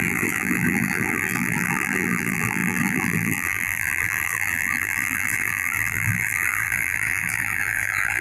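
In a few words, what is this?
fire engine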